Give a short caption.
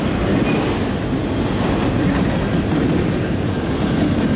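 Freight train of autorack cars rolling past close by: a loud, steady rumble and clatter of steel wheels on rail.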